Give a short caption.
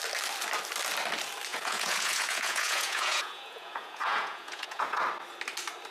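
Small glass bottles clinking and knocking as they are set into a clear plastic bin.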